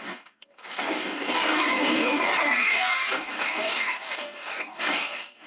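Stainless steel pots and bowls clinking and clattering against each other as they are moved and stacked, a dense run of clatter from about half a second in, then a few separate clinks near the end.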